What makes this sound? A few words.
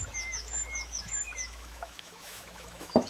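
microwave oven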